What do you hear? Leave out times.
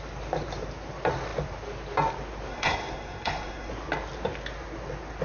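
A metal spatula stirring food in a pan on the stove, knocking and scraping against the pan in scattered clicks over a faint steady hiss of cooking.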